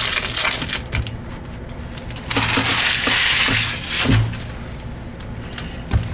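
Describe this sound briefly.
Foil trading-card pack wrappers crinkling and tearing as packs are ripped open, with scattered sharp clicks of cards being handled.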